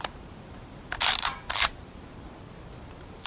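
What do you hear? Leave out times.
Vintage mechanical film camera worked over and over.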